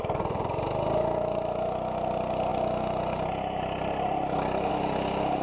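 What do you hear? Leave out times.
An 80cc mini bike's small four-stroke single-cylinder engine running under steady throttle as the bike rides through snow, its throttle still restricted so it stays slow.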